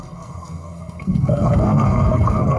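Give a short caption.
Scuba diver breathing underwater through a regulator.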